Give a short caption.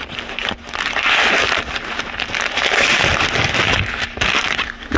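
Irregular crinkling and rustling from something being handled close to the microphone, in uneven bursts with scattered small clicks.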